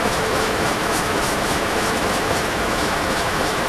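Paintbrush stroking and dabbing oil paint onto paper, a faint repeated scratching of the bristles.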